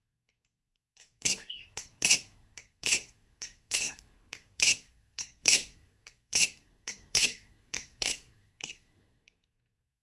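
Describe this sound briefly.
Balisong (butterfly knife) being flipped, its handles clacking against the blade and each other.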